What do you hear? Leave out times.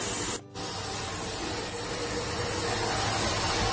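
Rice milling machine running with rice grains pouring through it.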